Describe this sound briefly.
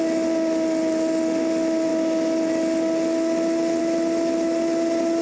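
Cessna 172N single-engine light aircraft in steady cruise: the four-cylinder Lycoming engine and propeller drone on a strong, unchanging hum, with rushing airflow noise over the camera mounted outside under the wing.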